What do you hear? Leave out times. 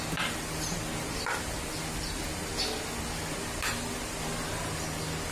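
Three sharp clicks, unevenly spaced.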